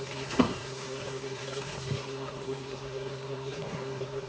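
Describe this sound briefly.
Steady low hum from a kitchen appliance. Over it come a few sharp knocks of a knife cutting an onion on a wooden cutting board.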